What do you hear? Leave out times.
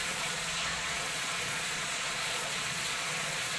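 Bathroom tap running at full flow, a heavy stream pouring into a tub of water filled to the brim and splashing: a steady, unbroken rushing hiss.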